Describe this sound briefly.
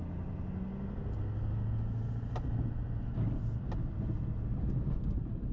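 Pickup truck engine running under varying throttle while plowing snow, its drone rising and falling in pitch, with scattered sharp clicks and knocks over it.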